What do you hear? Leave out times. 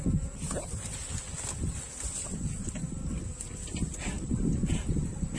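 Honeybees buzzing around an open hive, a wavering hum that swells and fades as bees fly close to the microphone.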